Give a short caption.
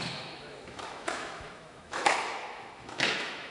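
Squash rally.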